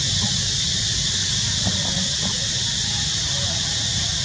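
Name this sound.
insects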